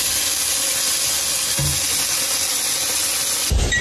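Herb-marinated fish fillets sizzling steadily in oil in a nonstick frying pan. Near the end the sizzle cuts off suddenly, giving way to a low rumble and a light clink of cutlery on a plate.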